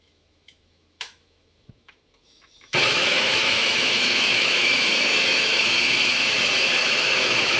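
Preethi Zodiac mixer grinder with its food processor attachment slicing whole onions into rings. A few light knocks come as the onions are dropped into the feed tube, then about three seconds in the motor starts suddenly and runs steadily.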